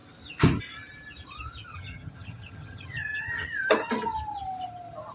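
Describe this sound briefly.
Domestic fowl calling at intervals: short cheeps and one longer call that falls in pitch, with two sharp knocks.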